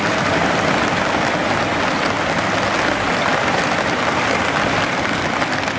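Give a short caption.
Steady rain falling on leaves and water, a dense, even hiss of many small drops.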